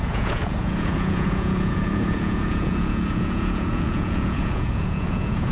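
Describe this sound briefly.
Motorcycle riding along a road, heard from on the bike: a steady engine hum under a constant rush of wind and road noise.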